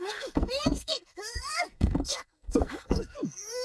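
A young woman's voice moaning and groaning in a string of short cries, most of them falling in pitch, with brief catches of breath between: sounds of strain as she bends to lift a plastic laundry basket.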